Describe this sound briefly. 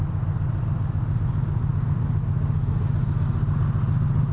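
A green BR mainline diesel locomotive approaching and passing under power.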